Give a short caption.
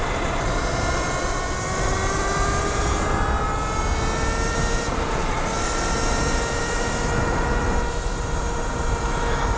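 Talaria Sting electric motorcycle's motor whining under heavy wind rush on the microphone as the bike is ridden at speed.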